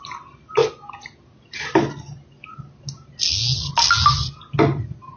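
Wooden spatula knocking and scraping in a frying pan as saucy cheese pasta is scooped onto a plate: a few sharp taps, with a wet, squishing scrape about halfway through.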